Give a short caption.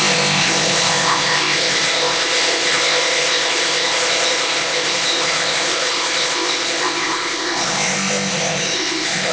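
Parkside random orbital sander running steadily as a 125 mm hook-and-loop sanding disc works a raw pine board.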